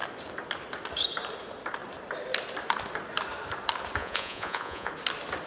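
Table tennis ball being hit back and forth in a rally, sharp clicks off the rackets and the table a few times a second, over steady hall background noise.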